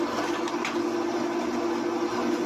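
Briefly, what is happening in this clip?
Pillar drill press running steadily with a steady hum while its bit bores a hole through a flat steel bar.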